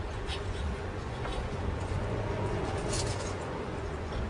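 Steady low outdoor rumble with a few brief scratchy rustles of a cloth being wiped over a toy steam engine's metal boiler; the engine itself is not running.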